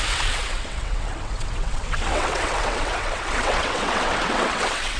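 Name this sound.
ocean waves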